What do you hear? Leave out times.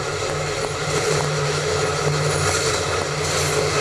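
Train running steadily along the track: a constant mechanical hum and running noise with no distinct events.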